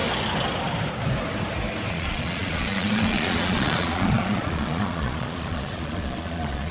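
Road traffic passing on a city street: a steady wash of tyre and engine noise with a low engine hum.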